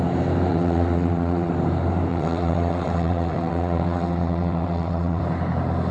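Aircraft engine running with a steady low drone, without any change in pitch.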